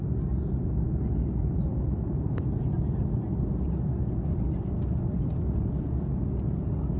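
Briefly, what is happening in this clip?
Jet airliner cabin noise in cruise flight: a steady low drone of the turbofan engines and airflow heard from inside the cabin.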